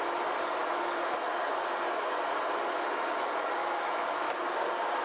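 Sound-insulation plate punching machine running: a loud, steady mechanical noise with a faint steady hum in it, and no separate strikes.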